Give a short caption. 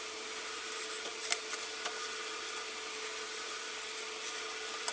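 Sped-up sound of redfish fillets being patted dry with paper towels: a steady rubbing rustle with scattered sharp ticks over a constant hum.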